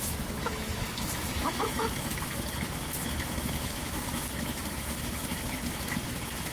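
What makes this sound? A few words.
chicken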